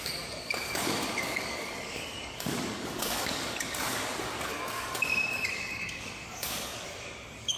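Badminton doubles rally: a string of sharp, irregular racket-on-shuttlecock hits, mixed with short high squeaks of players' shoes on the court mat.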